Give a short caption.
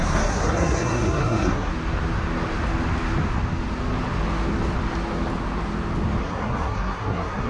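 Steady city road traffic: cars running along a busy street.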